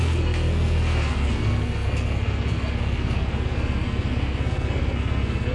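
Bus engine running, heard from inside the cabin as a steady low drone; about a second in it takes on a fast, even pulsing.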